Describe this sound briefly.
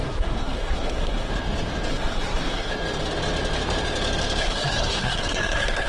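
Diesel engine of a 1983 Peterbilt 359 semi truck running as the truck is driven out and rolls up.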